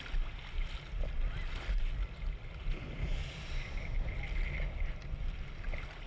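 Seawater sloshing and splashing against a camera held at the surface, with uneven splashes about half a second and one and a half seconds in. A Yamaha VX Sport jet ski runs out on the water as it carves past.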